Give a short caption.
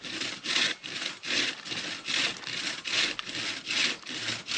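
Hand crosscut saw cutting through a fallen log.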